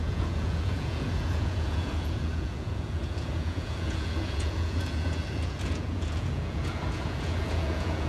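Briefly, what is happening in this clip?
Freight train of autorack cars rolling past.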